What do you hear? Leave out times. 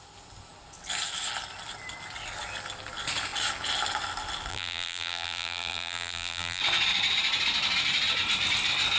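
16mm-scale live-steam locomotive running on garden railway track.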